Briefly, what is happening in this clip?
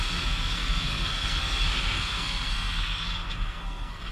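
Steady wind rush buffeting the action camera's microphone, with the drone of the vehicle's engine running beneath it.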